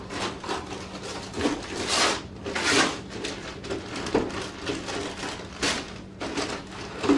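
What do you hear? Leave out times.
Christmas wrapping paper being torn and crumpled off a gift box, in a run of quick rips and rustles.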